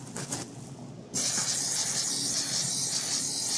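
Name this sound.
spray can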